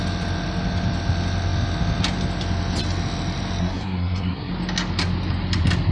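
Mr. Cool 36k BTU three-zone mini-split outdoor unit running with a steady low hum during a pump-down, its compressor drawing the refrigerant back into the condenser. About two-thirds of the way through, a faint high whine cuts off and the sound thins, while the low hum carries on, with a few light clicks.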